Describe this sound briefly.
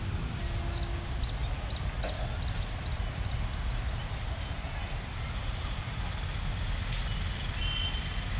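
Lakeside outdoor ambience.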